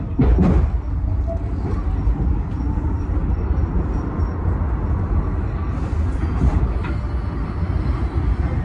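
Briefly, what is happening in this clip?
R46 subway car pulling away from a station, its motors whining upward in pitch as it gathers speed.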